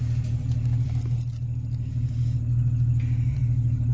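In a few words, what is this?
engine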